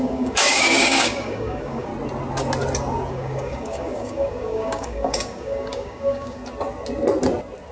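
A short burst from a power tool, under a second long, about half a second in. It is followed by scattered clicks and clinks of tools on metal as bolts are worked loose in a car's engine bay.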